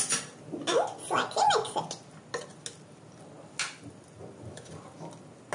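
Metal spatula scraping and knocking against a coated kadai while stirring a cooked vegetable dry fry, as a run of irregular sharp clicks and scrapes.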